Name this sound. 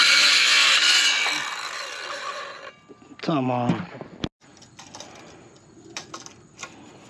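circular saw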